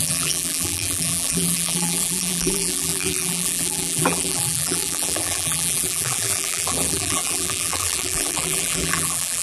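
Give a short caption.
Diced squash and corn kernels sizzling as they sauté in an enamel pot, with a metal spoon stirring and scraping through them.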